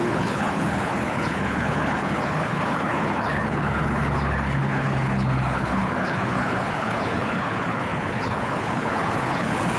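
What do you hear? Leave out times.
Steady road traffic noise from busy multi-lane roads running alongside an elevated rail line.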